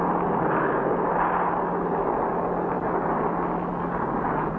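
Steady engine noise of a propeller airliner on an old film soundtrack, with a constant low hum under it, easing slightly near the end.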